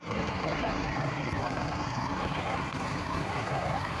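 Diesel tractor engines idling with a steady low rumble, under the chatter of a gathered crowd, with a sharp click about three seconds in.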